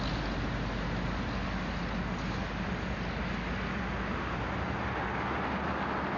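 Steady road vehicle noise: a low engine hum under a hiss of road noise, swelling somewhat from about four and a half seconds in.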